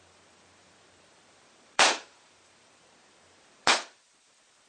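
Three balloons bursting with sharp pops, each as a 5 mW green laser beam burns through it: one about two seconds in, the next about two seconds later, and a third right at the end.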